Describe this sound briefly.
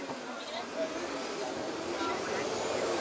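Vaporetto water bus running on the canal.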